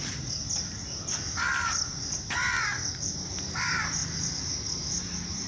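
A crow cawing three times, short harsh calls about a second apart, over a steady high-pitched insect chirring.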